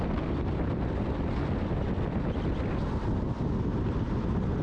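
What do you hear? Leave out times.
Wind rushing across the microphone of a moving motorcycle, over a steady low rumble of engine and road noise.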